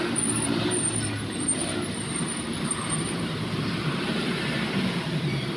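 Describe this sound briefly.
Traffic and road noise heard from inside a moving car: a steady rumble.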